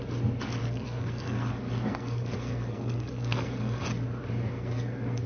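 Plastic trash bag crinkling and rustling as it is pulled and picked out through the cut openings of a hardened paper clay pumpkin shell, with a few sharper crackles, over a steady low hum.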